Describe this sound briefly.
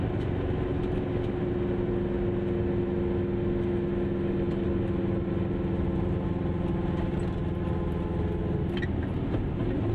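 Goggomobil's small air-cooled two-stroke twin-cylinder engine running while driving, heard from inside the car.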